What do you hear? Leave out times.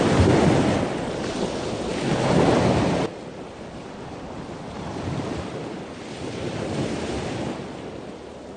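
Sea waves breaking on a rocky shore, with wind on the microphone.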